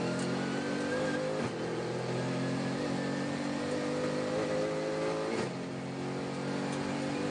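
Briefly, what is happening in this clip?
Mercedes-AMG GT4's twin-turbo V8 at full throttle, accelerating hard from low speed through the gears.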